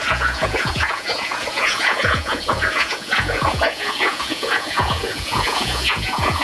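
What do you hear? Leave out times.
CNC plasma cutter torch cutting thin steel plate: a steady hiss full of irregular crackling from the arc.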